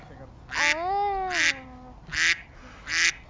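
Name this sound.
duck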